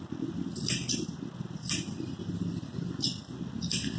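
Curved grooming scissors snipping the fur of a dog's ear: about five sharp snips at irregular intervals, over a low steady hum.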